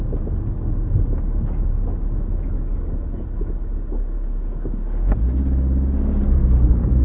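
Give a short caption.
Car driving.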